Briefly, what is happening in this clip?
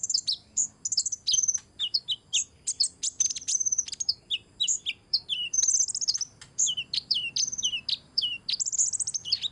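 Combined bird-lure (suara pikat) recording of many small songbirds calling at once.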